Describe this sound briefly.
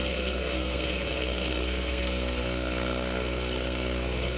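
Falcon XP ultralight's engine running as the aircraft taxis on grass, heard loud and close from on board; the engine speed rises and falls several times.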